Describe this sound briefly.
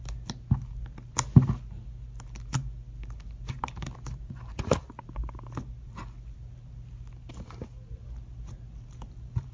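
Fluffy slime being poked and squeezed by fingers, giving irregular small wet clicks and pops.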